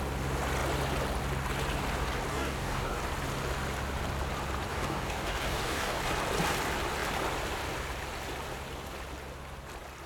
大窟澳, Gongliao District - Rocks and waves
Rocks and waves, Very hot weather
Zoom H6 Ms+ Rode NT4